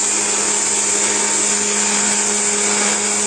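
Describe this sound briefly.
Orpat 1600-watt blender motor running at speed with its small stainless-steel jar, grinding dry rice into flour: a steady high whine over a rushing hiss.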